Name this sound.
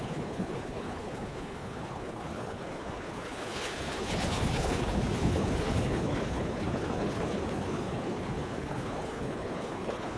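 ocean waves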